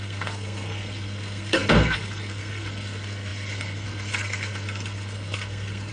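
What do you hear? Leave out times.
Metal spoon stirring and scraping roast chicken and potatoes in a ceramic baking dish, with a few knocks of the spoon against the dish.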